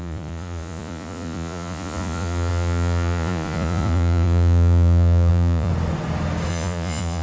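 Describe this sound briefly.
Class 166 Turbo diesel multiple unit pulling away and passing close by.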